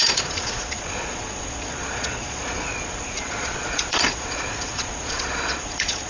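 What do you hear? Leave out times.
A few sharp, isolated metallic clicks and clinks from a Honda Fireblade's front brake caliper and its pads being handled and pressed out by hand.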